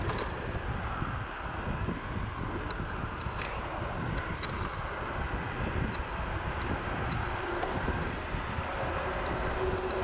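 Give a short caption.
Steady rush of wind on the microphone and road rumble from a Zero 10x electric scooter riding fast.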